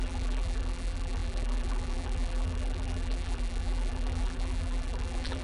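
Steady electrical mains hum on the recording, with one faint click near the end.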